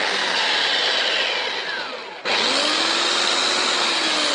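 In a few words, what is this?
sander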